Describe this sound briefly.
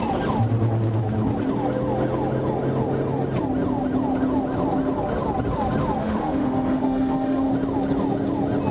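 Police siren sounding a fast, repeating rise-and-fall yelp, heard from inside the pursuing patrol car, with a steady hum of engine and road noise beneath it.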